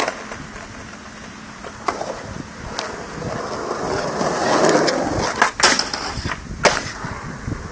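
Skateboard wheels rolling on concrete, growing louder toward the middle, with three sharp clacks of the board. The sound fades, then cuts off abruptly near the end.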